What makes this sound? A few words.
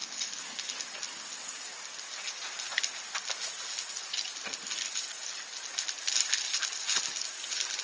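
dog eating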